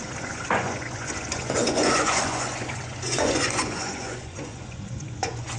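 Slotted metal spoon stirring and scraping in a metal cooking pot as yogurt is mixed into chicken cooking in oil, with a few sharp knocks of the spoon against the pot.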